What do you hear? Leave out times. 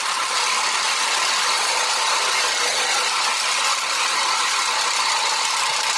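Remington 16-inch push reel mower running through grass: the spinning reel whirs and its freshly sharpened blades cut against the bed knife.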